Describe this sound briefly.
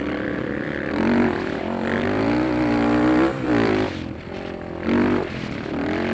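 ATV engine running under throttle on a dirt trail.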